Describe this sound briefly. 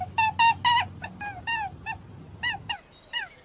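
Squirrel monkeys calling: a string of short, high chirps, each falling in pitch.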